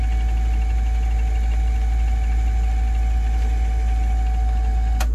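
Alpine 7385 car stereo's audio output giving a steady hiss and low hum with a thin steady whistle. The whistle and hiss cut off abruptly about five seconds in.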